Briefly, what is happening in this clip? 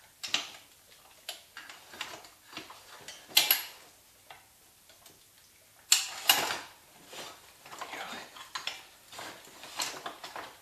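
Irregular metallic clinks, knocks and short scrapes of tools and bike parts as a rear wheel and axle are fitted into a dirt bike's swingarm.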